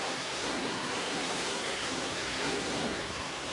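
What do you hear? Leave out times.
Car wash pressure wand spraying a steady, loud jet of water onto a car's body panels and windows, a continuous hiss.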